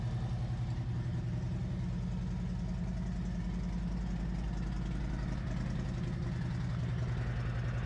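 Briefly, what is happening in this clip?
2020 Harley-Davidson Road Glide's Milwaukee-Eight V-twin idling steadily on a test run after an oil filter relocation kit and oil cooler have been fitted.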